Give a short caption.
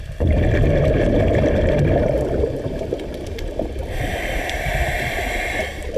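Scuba diver breathing underwater through an open-circuit regulator.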